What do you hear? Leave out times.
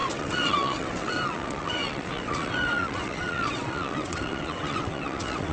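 A large flock of gulls calling continuously, with many short, overlapping cries.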